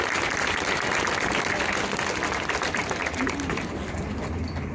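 Audience applauding as a marching band piece ends, the clapping dying away over a few seconds.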